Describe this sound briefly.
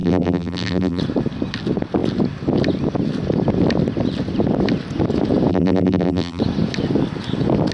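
Wind buffeting the microphone in irregular gusts, with scattered light clicks and scuffs over it.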